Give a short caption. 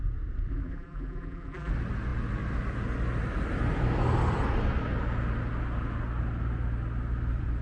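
Road traffic: a motor vehicle's engine running steadily.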